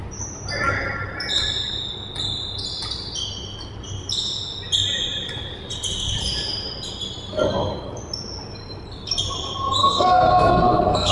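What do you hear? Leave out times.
Basketball game in a large hardwood-floored gym: sneakers squeaking on the floor in many short high chirps, with a ball bouncing and thudding.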